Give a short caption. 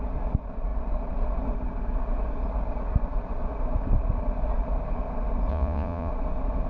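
Steady outdoor background rumble, street-like noise with no clear single source, with a few faint soft knocks.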